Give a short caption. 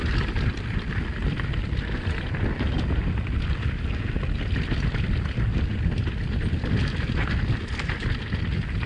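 Wind buffeting the microphone on a moving mountain bike, over a continuous rumble of tyres rolling on loose rock and gravel, with frequent small knocks and rattles from the bike jolting over stones.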